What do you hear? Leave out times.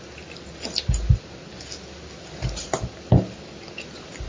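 Eating a bulgogi sandwich by hand: soft bites and chewing with scattered small crunches, and a few short dull thumps.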